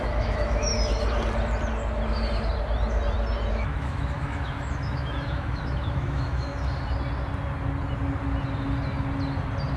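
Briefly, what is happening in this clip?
Small songbirds chirping and singing on and off over a steady outdoor background of noise and a faint low hum.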